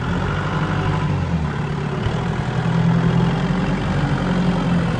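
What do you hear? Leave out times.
Kubota M6040SU tractor's diesel engine running steadily under load while it pulls a disc implement through dry soil.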